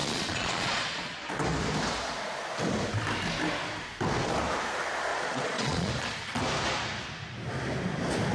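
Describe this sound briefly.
Skateboard wheels rolling on a smooth concrete floor, broken by repeated sharp pops and landings of the board.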